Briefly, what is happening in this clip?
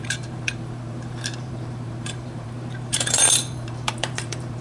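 Small metal hard-drive parts clicking and clinking as they are handled and set down.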